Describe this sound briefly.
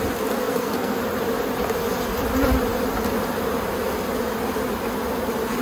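Steady hum of many honeybees flying around an opened hive.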